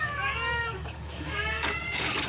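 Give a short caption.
Several cats meowing over and over, with calls overlapping at different pitches.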